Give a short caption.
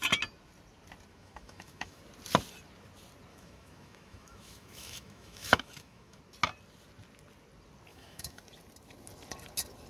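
Irregular knocks, taps and clatters of hands-on food preparation: pineapple pieces and dishes handled and set down on a wooden chopping board.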